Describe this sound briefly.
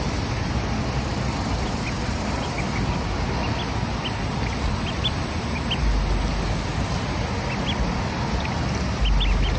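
Ducklings peeping.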